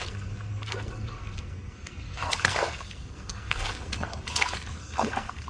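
Hooked largemouth bass splashing and thrashing at the water's surface as it is played on a spinning rod, in irregular splashes. The biggest come about two and a half seconds in and again around four seconds.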